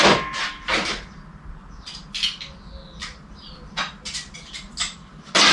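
A run of short metallic clicks and clinks from hand tools and engine parts being handled, with two louder clatters, one at the start and one near the end.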